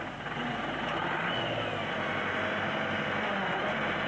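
Backhoe loader's diesel engine working under load as its front bucket pushes into a heap of earth, growing louder about a second in.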